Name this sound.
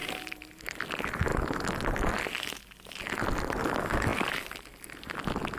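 hand rubbing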